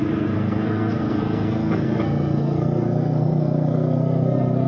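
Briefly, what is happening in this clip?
Road traffic: engines of passing vehicles running steadily, their pitch rising and falling as they go by.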